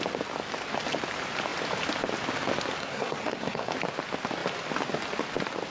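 Steady rain falling hard, with many separate drops striking close by; two drops land louder than the rest, about two and a quarter and five seconds in.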